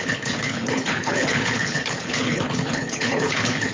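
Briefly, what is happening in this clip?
Dozens of marbles rolling down the wooden spiral tracks of a Quadrilla marble run, a dense continuous rolling and clicking as they run along the grooves, drop into the collecting trays and knock against the marbles already there.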